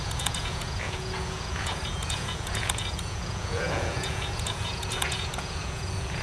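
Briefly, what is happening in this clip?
Loaded coal hopper cars of a freight train rolling past: a steady low rumble of steel wheels on rail, with scattered sharp clicks. Insects trill in a steady, rapid pulse behind it.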